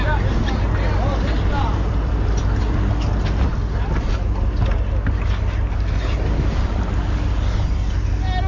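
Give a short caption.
Steady low rumble of a boat's idling outboard motors mixed with wind on the microphone and water around the hull, with a few short shouts from the crew.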